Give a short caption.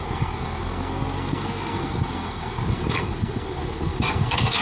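JCB backhoe loader's diesel engine running under load as its front bucket pushes fill dirt.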